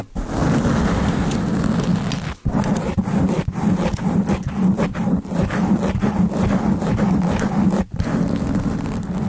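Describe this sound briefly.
Long fingernails scratching fast over a microphone's sponge cover, right at the capsule.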